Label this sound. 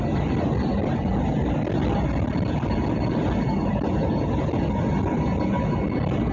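jet engine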